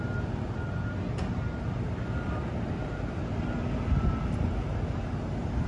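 Steady low rumble of industrial plant machinery and vehicles, with a faint high beep repeating about once a second. A forklift drives across the yard about four seconds in, when the rumble swells briefly.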